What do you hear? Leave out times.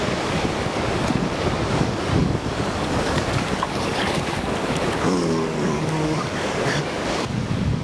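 Wind buffeting the microphone over the wash of breaking surf, a steady loud rush.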